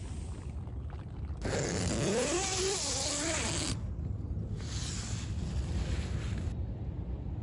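A tent door zipper pulled open in one long two-second run, its pitch wavering up and down with the pull, followed by a softer rustle of the nylon door. A steady low rumble lies underneath.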